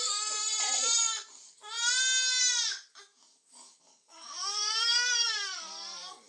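A young baby crying in long, high, arching wails with short breaks between them; the last wail slides down in pitch as it ends.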